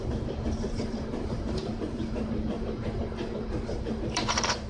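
Steady low mechanical rumble with a constant hum underneath. About four seconds in comes one sharp click, followed by a brief high ringing squeak.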